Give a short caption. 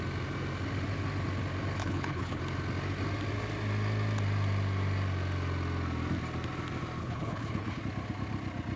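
Benelli TNT 300 parallel-twin motorcycle engine running steadily while riding a dirt track.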